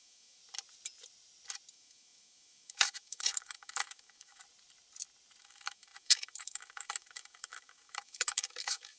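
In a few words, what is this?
metal clinking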